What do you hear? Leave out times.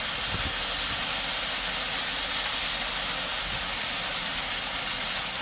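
A loaded three-axle dump truck running while its bed tips up, crushed stone pouring off the back in a steady, even hiss.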